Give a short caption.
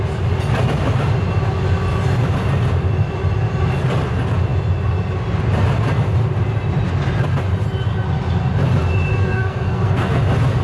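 Freight train cars rolling past: a steady low rumble with occasional clicks of wheels over rail joints and short, high-pitched wheel squeals.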